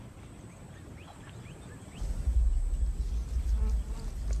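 Lions growling low at a kill: a deep rumbling growl starts a little over one and a half seconds in and carries on. A few faint bird chirps come before it.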